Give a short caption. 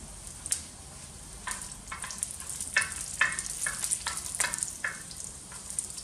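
Garlic cloves and bay leaves sizzling in hot oil in a wide disco pan, with a steady crackling hiss; the garlic is just starting to brown.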